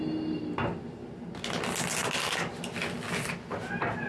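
A Lightseer's Tarot deck being shuffled by hand: quiet handling at first, then a dense flurry of shuffling from about one and a half seconds in until shortly before the end.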